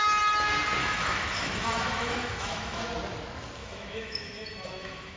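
A horn sounds one loud steady tone that stops about a second in, over the voices of people in a sports hall.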